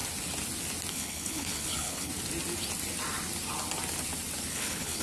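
Steady hiss of falling rain, with a few sharp ticks about half a second in and a louder one near the end.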